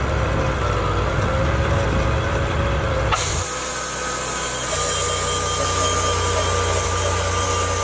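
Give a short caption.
Portable band sawmill's engine running steadily.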